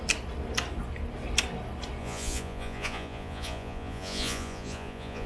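A person eating: chewing food with the mouth close to the microphone, with several short sharp clicks and a couple of longer soft smacks spread through.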